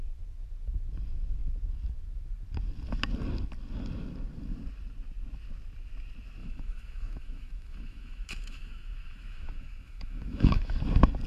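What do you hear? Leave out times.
Wind buffeting an action camera's microphone, a steady low rumble.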